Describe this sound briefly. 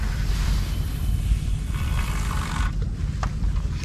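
Wind buffeting the microphone outdoors: a steady low rumble.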